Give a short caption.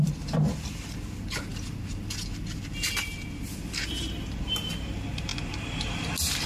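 Gloved hands fitting wire connectors onto an air-conditioner indoor control board.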